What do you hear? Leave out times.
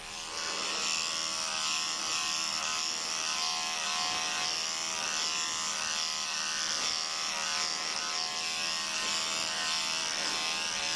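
Electric dog grooming clippers with a 5 blade running steadily, shaving a Maltese's matted coat down short.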